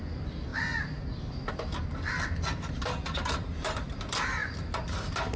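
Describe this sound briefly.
Crows cawing repeatedly, over sharp clicks and taps of a metal butane canister being seated in a portable gas stove's cartridge compartment.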